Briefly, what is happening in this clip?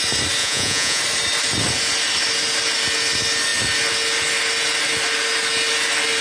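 Dekton DK-AG850 850 W angle grinder with a thin cut-off disc running at speed and cutting through thin metal box-section, a steady high motor whine over the grinding of the disc.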